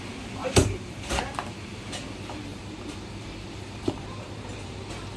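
Cleaver chopping marinated goose feet on a white plastic chopping board: a sharp knock about half a second in, two more close together soon after, and one lighter knock a few seconds later, over a steady low hum.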